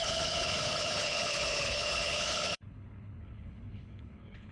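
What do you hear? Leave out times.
Cordless drill spinning a 22 mm metal hole saw through the lead terminal connector of a forklift battery cell, a steady whine.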